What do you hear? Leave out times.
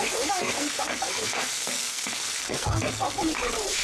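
Wild mushrooms and cured pork sizzling in a large iron wok while a metal ladle stirs them, scraping against the wok in many short strokes.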